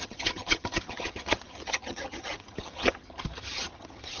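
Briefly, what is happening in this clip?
A knife scraping and shaving bark off a fresh wooden pole, with irregular sharp cracks and scrapes.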